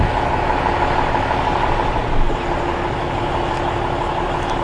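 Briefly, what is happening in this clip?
Steady drone of a truck-mounted crane's engine running.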